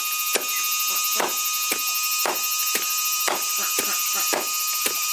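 A steady high-pitched whine with sharp ticks about twice a second.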